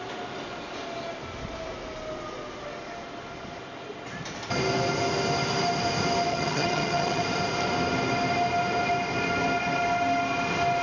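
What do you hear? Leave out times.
Régio 2N (Z 2N NG) electric multiple unit running, its traction motors giving an electric whine over a rumble.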